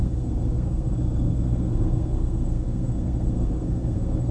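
Diamond DA42 NG twin turbodiesel engines running, a steady low drone heard inside the cockpit.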